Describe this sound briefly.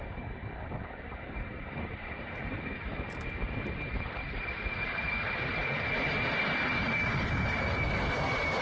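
Boeing 747-400 freighter's four jet engines at takeoff thrust.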